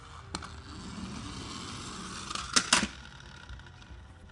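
A plastic toy race car rolls across a ribbed plastic sheet. About three seconds in come two sharp clacks as it drops among other toy cars in a cardboard box.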